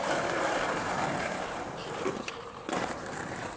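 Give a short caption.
Skateboard wheels rolling over pavement, with a few sharp clacks from the board.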